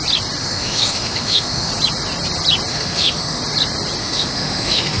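Nature ambience: short, high bird chirps repeating about twice a second over a steady, high-pitched insect chorus like crickets.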